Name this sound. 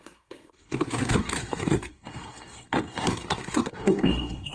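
water tap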